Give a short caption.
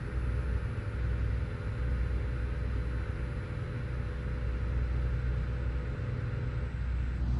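Towboat diesel engines running steadily: a low rumble with a constant hum.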